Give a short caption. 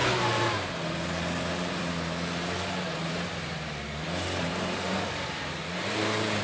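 UAZ-469's engine revving under heavy load as the four-wheel-drive pushes through deep swamp mud.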